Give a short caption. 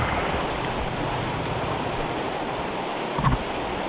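A steady rushing noise.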